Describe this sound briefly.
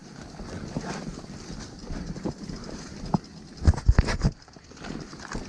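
Mountain bike rattling and knocking as it rolls over a rough, muddy dirt track.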